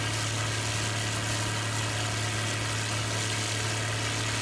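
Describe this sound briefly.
Diesel engine powering a Haybuster IG10 pull-type tub hay grinder, running steadily with a deep hum.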